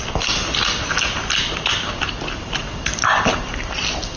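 Close-up mouth sounds of biting and chewing sauce-coated octopus: short wet smacking clicks a few times a second, with a louder wet bite about three seconds in.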